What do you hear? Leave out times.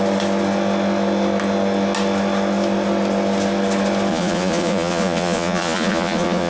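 Electric stand mixer running with a steady, even motor hum as flour is poured into yeast water in its steel bowl, stirring a loose pre-dough.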